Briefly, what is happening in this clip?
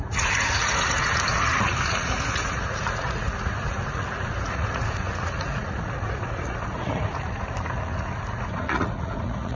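Sliced ripe plantain hitting hot oil in a frying pan: a loud sizzle starts suddenly and settles into a steady frying sizzle.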